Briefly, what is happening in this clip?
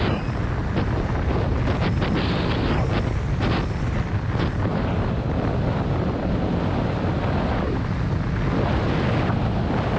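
Suzuki DR650RSE single-cylinder engine running steadily while the motorcycle is ridden, with heavy wind noise on the microphone.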